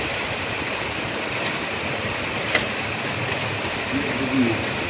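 Dry branches and twigs being handled and snapped: a few sharp cracks, the loudest about two seconds in, over a steady rushing background noise.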